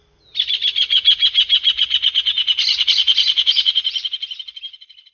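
A bird's long, fast trill on one steady high pitch, about ten notes a second, starting about half a second in and fading away near the end.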